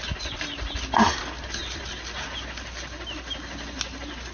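Cleaver scraping the scales off a whole trevally on a stone: faint, repeated rasping strokes, with one sharp knock of the blade about a second in.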